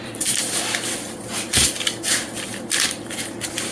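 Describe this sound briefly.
Hands folding and tucking a sticky ball of sourdough on floured parchment paper: faint crinkling of the paper and soft dough handling.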